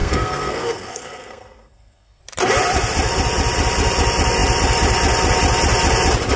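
Bolens ST110 garden tractor's engine being cranked over by its starter in two bursts, a short one fading out and then a longer steady one of about four seconds, turning over without catching. The engine is on choke at full throttle with its valves freshly set tight, and only comes close to firing.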